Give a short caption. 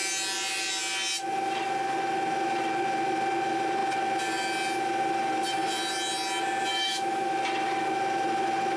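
Jointer running with a steady whine while a wooden board is fed over its cutterhead in several passes, each pass a burst of rushing planing noise over the motor's tone.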